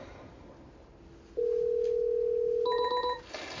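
Telephone ringback tone heard over the line: a steady low two-note tone starting about one and a half seconds in and lasting just over a second, then a short, higher beep as the call is answered.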